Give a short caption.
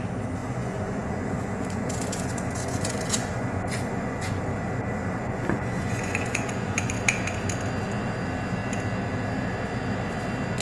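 Steady low hum and rush of a gas stove burner heating an aluminium pot of water, with a few sharp clicks and light taps as dry noodles are handled and dropped into the pot.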